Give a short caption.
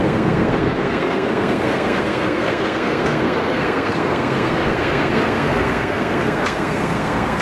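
Jet airliner on final approach passing low.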